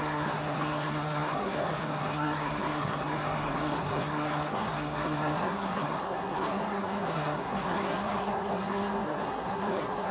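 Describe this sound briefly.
LG Intellowasher 5 kg front-loading washing machine running a wash cycle: a steady motor hum as the drum turns the wet, soapy laundry.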